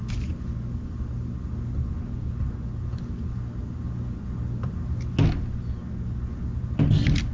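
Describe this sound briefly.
Cordless drill pre-drilling pilot holes through a wooden roof board into the sides of a bird feeder. It runs in four spells, two pairs.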